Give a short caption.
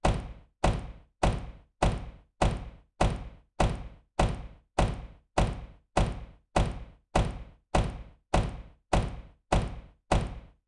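A car door shutting with a solid thunk, repeated over and over at an even, quick pace, each slam starting sharply and dying away fast: a single door-close sound looped.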